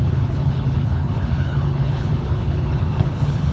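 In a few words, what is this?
vehicle engine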